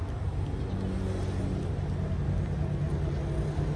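A steady low engine hum with a faint pitched drone that grows a little stronger about a second in, the sound of a motor vehicle running.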